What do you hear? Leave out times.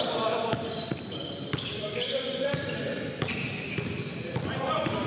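A basketball being dribbled on a gym floor during play, with voices and echo from a large hall.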